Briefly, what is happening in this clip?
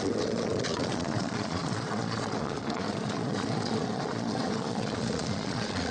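Longboard wheels rolling over a rough, wet lane with leaves.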